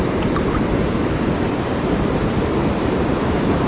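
Steady rushing of ocean surf breaking on a beach, mixed with wind rumbling on the microphone.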